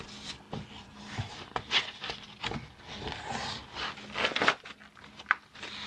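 Soft, irregular scratching and tracing strokes on the paper of an old calendar page, with a few light taps among them.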